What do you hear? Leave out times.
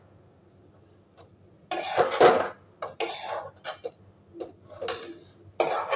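A metal utensil scraping and clinking against a steel kadai as cooked Maggi noodles are scooped out into a plastic bowl: irregular scrapes and knocks, a few of them loud.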